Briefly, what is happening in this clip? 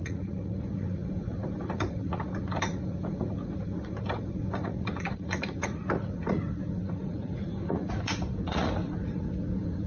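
Scattered light plastic clicks and taps from handling a Canon Pixma G3420 ink-tank printer and its ink bottles.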